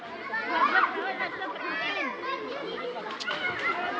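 Many voices of children and adults chattering at once, overlapping and unbroken, as a group plays in a swimming pool.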